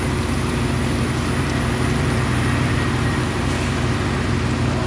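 A steady low hum under an even hiss of background noise, with no sudden sounds.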